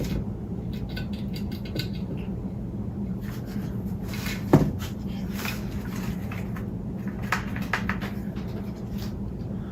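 A rabbit gnawing a wooden chew toy: faint, scattered crunching clicks, with one sharper knock about five seconds in, over a steady low room hum.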